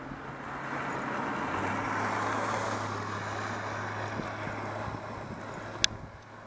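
Wind rushing over the microphone on a road bike ride, with the steady hum and tyre noise of passing motor traffic swelling about two seconds in. A single sharp click comes near the end.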